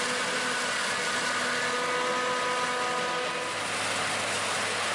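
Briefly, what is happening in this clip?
Claas Jaguar 980 self-propelled forage harvester running steadily under load while chopping corn silage, a continuous heavy machine noise.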